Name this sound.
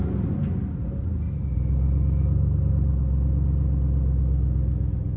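car engine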